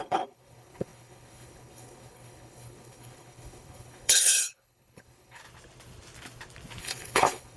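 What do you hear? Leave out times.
A metal spoon clinking against a ceramic bowl: a few separate knocks.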